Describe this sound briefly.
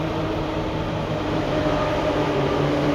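Seibu 2000 series electric train running, heard from aboard: a steady whine and hum from the motors and gears.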